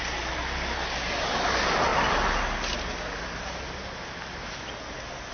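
Street traffic: a vehicle passing, its noise swelling to a peak about one and a half seconds in and then fading, over a steady low rumble.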